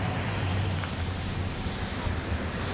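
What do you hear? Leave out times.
Road traffic.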